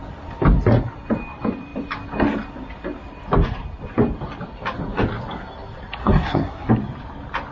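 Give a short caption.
Translohr rubber-tyred tram moving past close by.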